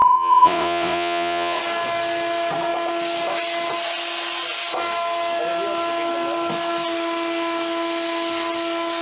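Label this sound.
vacuum cleaner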